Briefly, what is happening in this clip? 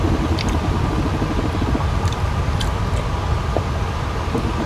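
Steady low rumble of background noise.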